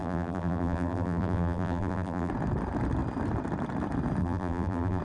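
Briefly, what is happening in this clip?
Many wheeled suitcases and rolling travel bags trundling over brick paving, a steady dense rumble of fine rapid clatter.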